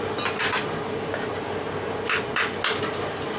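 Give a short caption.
Ball-peen hammer tapping a metal investment-casting flask to loosen the plaster investment inside.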